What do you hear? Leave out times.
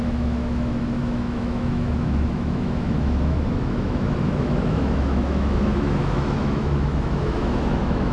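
Steady mechanical hum with a low rumble underneath.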